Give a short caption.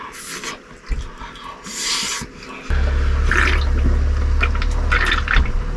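A man chewing a mouthful of food.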